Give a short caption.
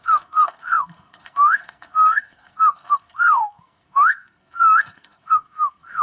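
Rose-ringed (ringneck) parakeet giving runs of short whistled chirps, each note sliding up or down in pitch, in several bursts with pauses between them, among scattered sharp clicks.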